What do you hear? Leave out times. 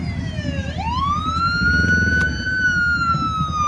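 Emergency vehicle siren wailing.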